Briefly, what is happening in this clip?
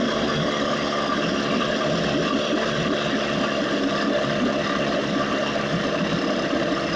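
1980 Johnson 7.5 hp two-stroke twin-cylinder outboard motor running steadily with its cowling off, its leg in a water-filled test tank. It is a former non-runner now running.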